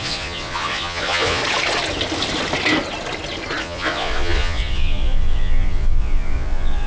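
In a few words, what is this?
water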